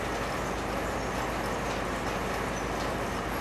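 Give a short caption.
Sawmill machinery running steadily.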